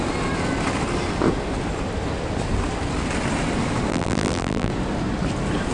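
Steady low rumbling noise with one brief knock about a second in.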